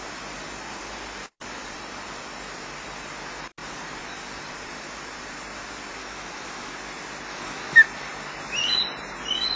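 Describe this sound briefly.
Osprey calling: one sharp loud note.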